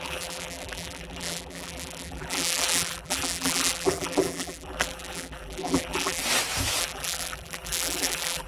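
Plastic packaging bag crinkling and rustling in irregular bursts as an inverter is slid out of it and unwrapped by hand.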